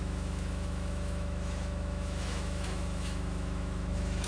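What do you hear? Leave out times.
Sliding window panes knocking and rattling as they are handled and set into their frame tracks: a few single knocks.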